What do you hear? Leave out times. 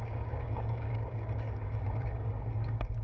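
Steady riding noise of a bicycle on wet pavement, picked up by a handlebar-mounted GoPro: wind on the microphone and tyre hiss, with small rattles and clicks from the bike over the road.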